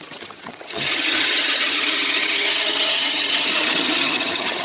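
Wood pellets pouring from a woven sack into a pellet stove's metal hopper: a steady rushing rattle of many small pellets that starts about a second in, after some rustling of the sack.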